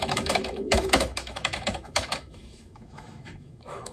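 Typing on a computer keyboard: a quick run of keystrokes for about two and a half seconds, then a few scattered key presses.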